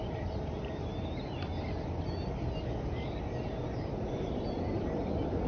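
Twin rear-mounted jet engines of a Bombardier CRJ regional jet at takeoff power, a steady low roar that builds a little toward the end, with small birds chirping over it.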